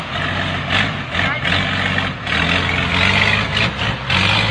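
Heavy dump truck engine running steadily at low revs under load as the loaded truck crawls over logs, with voices faintly in the background.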